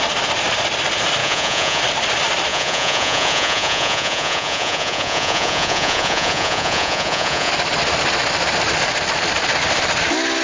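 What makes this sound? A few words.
steam whistle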